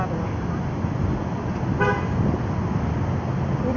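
Two short car-horn toots, one at the very start and a shorter one about two seconds in, over a steady low rumble of traffic.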